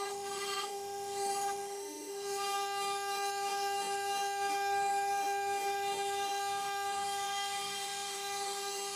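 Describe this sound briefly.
CNC router spindle running at steady speed with a constant high-pitched whine while its V-bit carves grooves into a wooden door panel, the cut adding a hiss.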